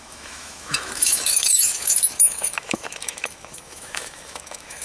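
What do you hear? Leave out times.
Climbing gear clinking and rustling as it is handled among slings and carabiners.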